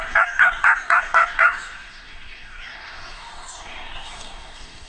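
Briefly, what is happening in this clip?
Wild turkey gobble.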